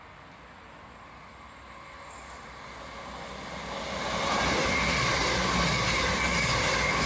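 CrossCountry Class 221 Super Voyager diesel train approaching and passing through at speed, growing louder from about three seconds in: a low engine drone under the rush of wheels on rail, with a high steady whine.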